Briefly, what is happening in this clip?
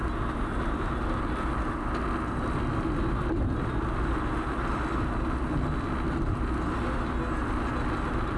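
Steady road and engine noise of a car driving, heard from inside the cabin.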